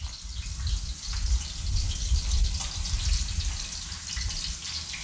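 Tap water gushing into a stainless steel pot of rice to soak and rinse it. In the second half the rush eases, and oil is heard sizzling and crackling around salmon pieces frying in a stainless skillet.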